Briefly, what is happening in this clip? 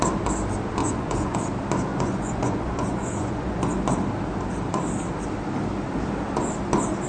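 Writing: runs of quick, scratchy strokes with small taps in between, over a steady low hum.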